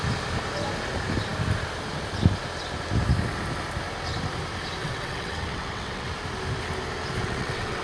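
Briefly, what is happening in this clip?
Iseki 467 tractor's diesel engine running as it is driven onto a truck.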